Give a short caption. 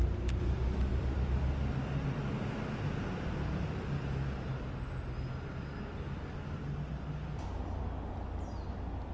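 Steady low rumble of distant road traffic.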